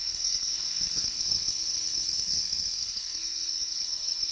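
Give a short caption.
Align T-Rex RC helicopter hovering: a steady high-pitched whine from its motor and rotor drive.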